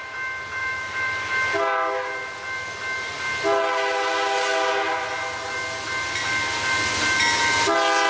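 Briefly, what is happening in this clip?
A CN freight locomotive's air horn blows the grade-crossing signal, long, long, short, long, as the train approaches.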